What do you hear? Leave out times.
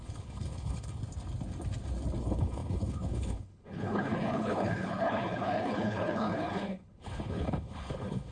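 Recorded nature soundscapes from a 2022 Genesis G70's built-in Sounds of Nature feature, heard through the car's speakers inside the cabin.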